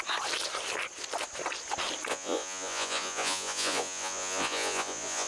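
Close-up mouth sounds of biting into and chewing watermelon: a run of irregular clicks and crackles.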